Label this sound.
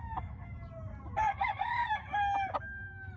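rooster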